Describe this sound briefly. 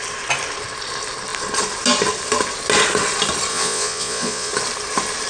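Chopped tomatoes sizzling in hot oil with onions in an Instant Pot's stainless steel inner pot on sauté, being stirred.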